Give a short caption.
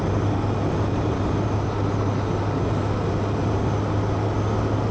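A vehicle's engine running steadily at cruising speed under wind and road noise, heard from on board.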